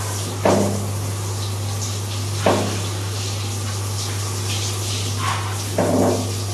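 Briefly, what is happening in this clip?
Water spraying from a handheld shower sprayer onto a small dog and the tiled floor: a steady hiss over a constant low hum, with a few brief sounds.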